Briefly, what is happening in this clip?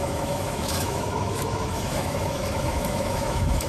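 Beko WMB 61631 front-loading washing machine tumbling vacuum cleaner hoses in its wash: a steady motor hum with water churning in the drum.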